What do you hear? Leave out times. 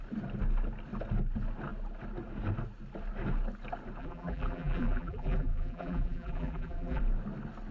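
Optimist dinghy beating through choppy water: irregular slaps and knocks of waves and spray against the hull, over a steady rumble of wind on the microphone.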